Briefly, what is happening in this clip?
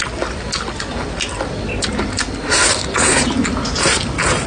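A person chewing and crunching food close to the microphone, a mouthful of green chili pepper with rice and braised pork ribs. Sharp crisp crunches come in clusters between quieter chewing.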